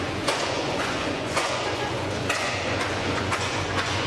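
Sharp clacks of inline hockey sticks striking the puck and the tiled rink floor during play, about six at uneven intervals, over a steady low hum.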